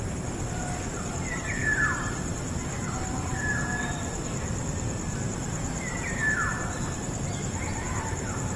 Soundscapes > Urban
Dawn chorus and sunrise in a Filipino suburb. I made this recording at about 5:15AM, from the terrace of a house located at Santa Monica Heights, which is a costal residential area near Calapan city (oriental Mindoro, Philippines). One can hear the atmosphere of this place during sunrise, with some crickets, dawn chorus from local birds that I don’t know, roosters and dogs barking in the distance, as well as distant traffic hum, and few vehicles passing by in the surroundings. At #4:02, the cicadas start to make some noise, and at #14:17, the bell from the nearby church starts ringing. Recorded in July 2025 with a Zoom H5studio (built-in XY microphones). Fade in/out applied in Audacity.